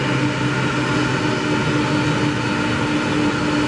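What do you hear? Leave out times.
Boeing 747-400F's four jet engines running as the freighter rolls along the runway after touchdown: a loud, steady engine noise with a constant hum.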